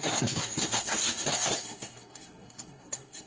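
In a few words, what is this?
cardboard box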